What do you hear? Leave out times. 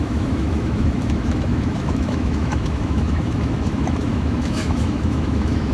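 Steady low rumble of a car running, heard inside the cabin.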